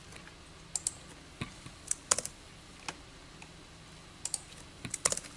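Computer keyboard being typed on in short, irregular key presses, about a dozen scattered clicks, as a notebook code cell is run.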